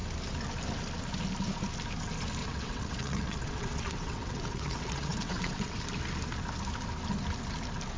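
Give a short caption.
Fishing boat's diesel engine running with a steady low rumble, with water rushing and pouring around the boat.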